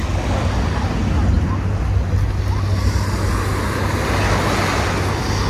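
Wind buffeting a phone's microphone with a steady low rumble, over the wash of distant surf and faint voices of people on the beach.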